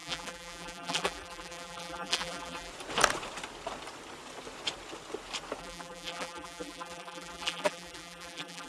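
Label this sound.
vehicle interior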